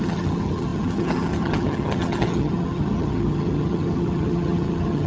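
Mack LE rear-loader garbage truck's engine running steadily, with a constant low hum, while branches are fed into the hopper; a few faint snaps come in the first couple of seconds.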